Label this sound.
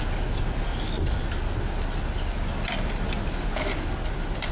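clicks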